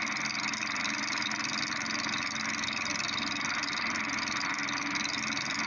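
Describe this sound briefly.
Preceptor Ultra Pup light aircraft's engine and propeller running steadily in level flight, with rushing air over the wing-mounted camera's microphone.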